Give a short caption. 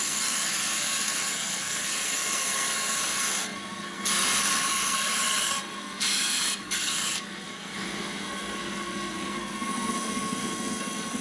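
Clicks and knocks of metal parts being handled as the abrasive belt and top cover are fitted on a BS-100 belt linisher.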